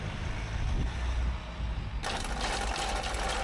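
A low rumble as a minivan pulls away, then, about two seconds in, the loud, steady rattle of an airport luggage trolley's wheels rolling over paving.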